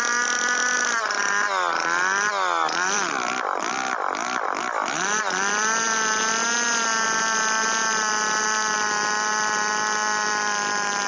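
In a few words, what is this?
chainsaw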